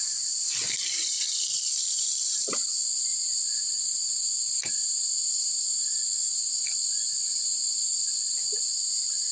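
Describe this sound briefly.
Steady, high-pitched insect chorus, two unbroken shrill tones. A few faint clicks are scattered through it.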